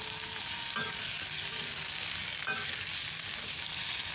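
Chopped shallots, chilies and tomato sizzling in hot oil in a cast-iron wok while a metal spatula stirs them. The spatula strikes the pan sharply twice, about a second in and again past the middle.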